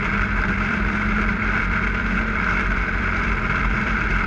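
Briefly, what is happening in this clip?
Snowmobile engine running steadily at trail-riding speed, its pitch rising and falling a few times with the throttle, over a constant rush of track and wind noise.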